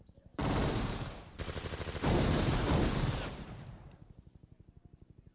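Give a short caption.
Automatic gunfire: a fast, quiet rattle of rapid shots.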